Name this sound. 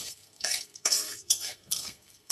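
spatula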